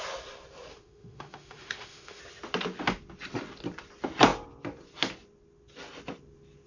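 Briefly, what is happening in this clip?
Scattered knocks, clicks and thunks of a computer monitor and its cables being handled and set back up on a wooden desk.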